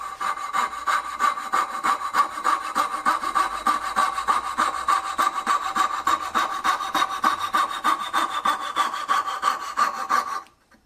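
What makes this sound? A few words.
fret saw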